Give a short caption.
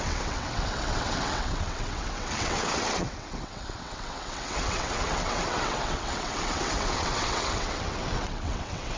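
Storm-driven surf from a tropical storm breaking and washing against a seawall, with strong wind buffeting the microphone.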